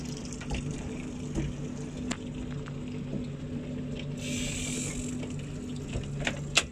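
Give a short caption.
Water sloshing and splashing around a small boat over a steady low hum.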